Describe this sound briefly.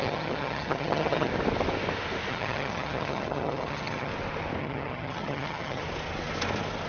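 1978 Case 580C loader backhoe's engine running steadily as the machine is driven and turned, with wind buffeting the microphone at times.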